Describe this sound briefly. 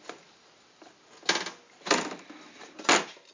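Small hammer tapping brads into a thin wooden strip on the back of a mirror frame. A few scattered knocks come first.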